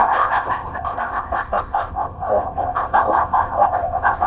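Several men laughing and snickering together, in choppy bursts.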